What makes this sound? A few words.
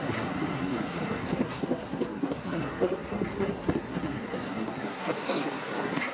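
train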